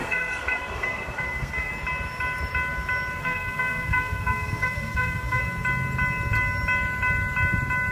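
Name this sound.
crossing bell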